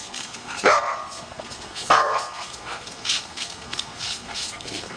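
A dog barks twice, loudly, about a second apart, over a run of quick, scratchy noises.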